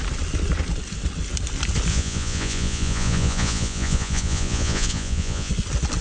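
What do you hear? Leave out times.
Full-suspension mountain bike (Trek Remedy) descending a dirt forest trail at speed: a steady rush of wind on the microphone over tyres rolling on dirt, with constant small rattles and knocks from the bike over the bumps.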